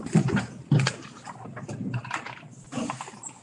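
A chair being pulled out and moved, with papers handled, as a person sits down at a table. The sounds come as a few short, irregular scrapes and rustles, the loudest just over half a second in.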